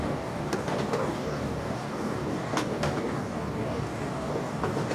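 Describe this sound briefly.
Miniature railway carriages running on 15-inch gauge track: a steady rumble of wheels on rail, broken now and then by sharp clicks from the wheels crossing rail joints, some in quick pairs.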